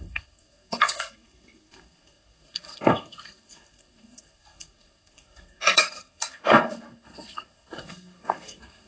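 Steel ladle clinking and knocking against metal cookware as syrup is ladled over a steel baklava tray: about seven separate metallic knocks, the loudest about three and six and a half seconds in.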